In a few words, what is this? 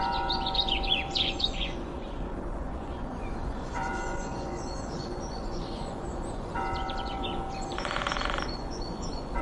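music and birds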